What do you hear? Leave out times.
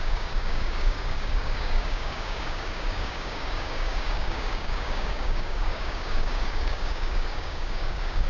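Small sea waves breaking and washing up a sandy beach, a steady hiss of surf that swells and eases gently, with a low rumble underneath.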